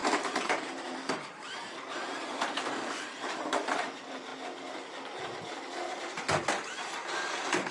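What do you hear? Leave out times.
Kobuki robot base's geared drive motors whirring as it drives over a tile floor, the pitch shifting as its speed changes. Many irregular clicks and knocks occur throughout.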